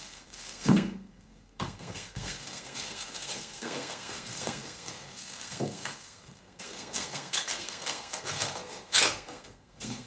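Plastic bags crinkling and rustling as plastic-wrapped speakers are pulled out and handled, with small knocks throughout. Two louder knocks, about half a second in and toward the end, as the pieces are set down on the table.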